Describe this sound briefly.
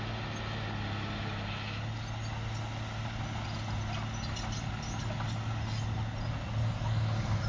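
Crawler bulldozer's diesel engine running under load, its note rising and falling as it works.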